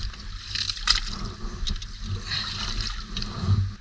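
Footsteps wading through muddy water in a flooded trench: wet, uneven splashes and sloshing.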